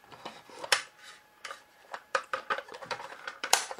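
Model dump truck's plastic chassis and body parts clicking and knocking as the stuck chassis is worked loose from the body by hand, several sharp clicks at uneven intervals, the loudest near the end.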